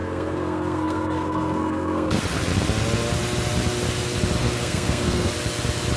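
Compressed air hissing hard from an air-powered cleaning gun. It stops for about two seconds near the start and then resumes. Under it the electric mini air compressor runs with a steady hum.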